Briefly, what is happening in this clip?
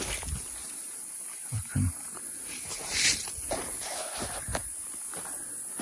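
Footsteps on dry, tilled soil and grass.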